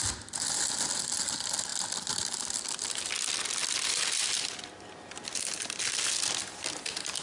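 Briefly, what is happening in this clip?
Brown paper and a white plastic mailer rustling, crinkling and tearing in irregular handfuls as a parcel is unwrapped by hand, with a few sharp clicks.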